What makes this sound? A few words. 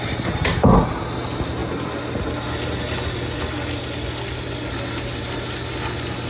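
thump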